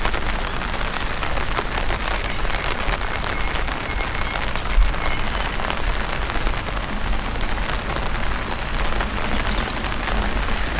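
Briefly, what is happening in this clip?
Steady rain falling, a dense patter of drops with no letup.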